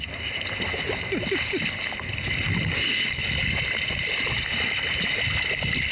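Steady rushing hiss of a salmon stream's running water, with faint small splashes over it.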